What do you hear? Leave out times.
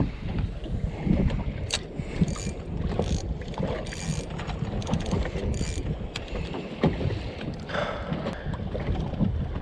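Wind buffeting the microphone and choppy water slapping against a bass boat's hull, a steady low rumble.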